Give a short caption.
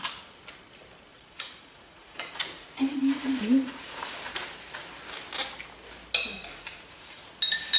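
Spoons clinking and scraping against plates and bowls during a meal: scattered light clinks and taps, irregular and intermittent.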